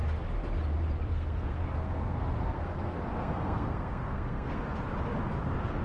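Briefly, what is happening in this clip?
Steady traffic noise from cars and trucks passing on the highway lanes beside the path, over a heavy low rumble.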